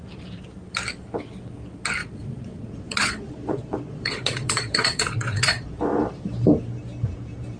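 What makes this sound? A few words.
kitchen utensils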